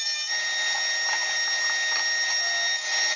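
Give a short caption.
Jointer running with a steady high whine while a board is fed over the cutterhead in several passes, each pass a short burst of cutting noise.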